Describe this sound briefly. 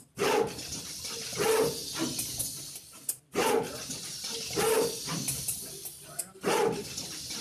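SMT460 pick-and-place machine running its placement cycle, the gantry head moving between feeders and board.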